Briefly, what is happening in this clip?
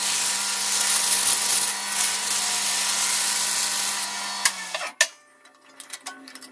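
Bandsaw running and cutting through a thick wooden block, a steady motor hum under the hiss of the blade in the wood.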